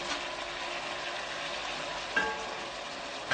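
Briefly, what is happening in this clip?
Chicken gizzards sizzling as they fry in a cast-iron kazan.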